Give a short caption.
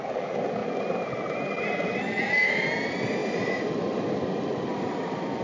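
Dual-motor electric longboard riding over asphalt: the brushless motors whine, their pitch rising and falling with speed, over a steady rumble of the wheels rolling on the tarmac.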